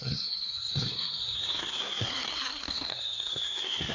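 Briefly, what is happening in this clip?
Fireworks going off.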